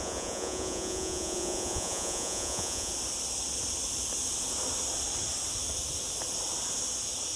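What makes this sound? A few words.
cicada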